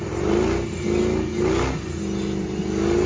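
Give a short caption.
Off-road rock buggy's engine revving hard.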